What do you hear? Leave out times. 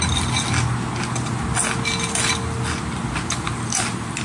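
Crunchy chewing of chopped hot peppers, with scattered small clicks and clinks as pieces are picked out of a glass bowl.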